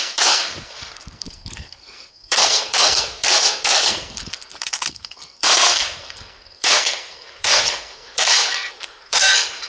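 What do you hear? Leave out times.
Rapid pistol fire from a CZ Tactical Sport Orange: quick pairs and strings of shots with short pauses between strings, some hits ringing off steel targets.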